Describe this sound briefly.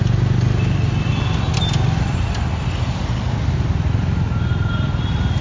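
Street traffic heard from a moving motorcycle: a steady low rumble of the bike's engine and the surrounding cars, scooters and a bus, with a few faint short high tones over it.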